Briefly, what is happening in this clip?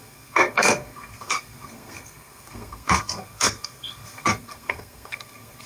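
Irregular clicks, clinks and scrapes of a screwdriver, loose screws and metal and plastic parts being handled, as the copper induction coil of an opened induction cooktop is unscrewed and lifted out.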